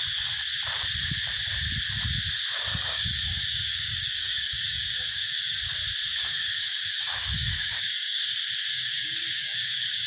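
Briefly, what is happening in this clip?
A steady, loud insect chorus: an even high-pitched hiss with no pauses.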